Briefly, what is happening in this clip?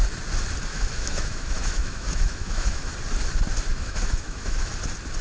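Wind buffeting the microphone of a camera on a windsurf rig, over the hiss and rush of water under a Fanatic Falcon slalom board planing across chop.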